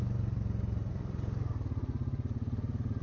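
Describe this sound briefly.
ATV engine running under way on a trail ride, the throttle varying.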